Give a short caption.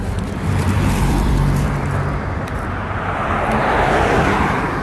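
A car passes close by on the road.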